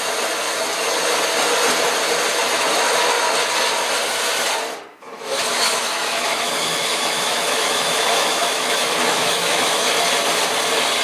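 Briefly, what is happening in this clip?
Portable horizontal metal-cutting band saw running, its blade cutting through flat bar stock with a steady sawing noise.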